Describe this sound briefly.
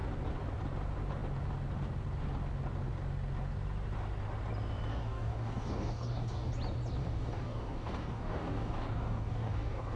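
Vehicle engine running at a steady low hum while the tyres crunch over a loose gravel track.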